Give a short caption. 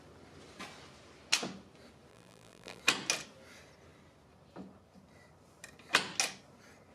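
Harley-Davidson Milwaukee-Eight transmission being shifted up through the gears into sixth with the engine off: a dozen or so sharp metallic clicks and clunks, some in quick pairs, at uneven intervals.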